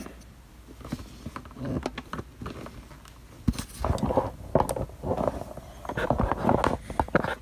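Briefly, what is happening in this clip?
Handling noise: small clicks, scrapes and crinkling plastic as a clamp meter, its zip case and AAA batteries are handled.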